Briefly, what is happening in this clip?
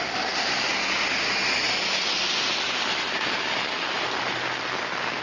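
Heavy rain from a passing typhoon pouring onto wet pavement.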